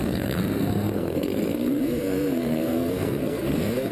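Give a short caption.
Loud 1989 Honda CR500 single-cylinder two-stroke engine being ridden hard, revving up and backing off over and over, its pitch climbing and dropping with throttle and gear changes.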